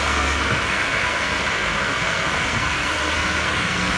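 Steady hiss-like noise with a low rumble underneath, unbroken and without speech.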